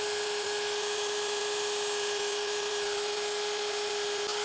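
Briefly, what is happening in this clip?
A few faint metal clicks and taps.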